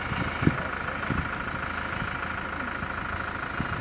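Iveco Daily 4x4's diesel engine running steadily at low revs as the truck crawls over rough, rutted ground, with a couple of low thumps about a second in.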